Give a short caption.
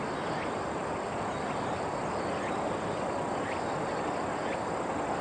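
Steady outdoor background noise with a continuous high insect drone.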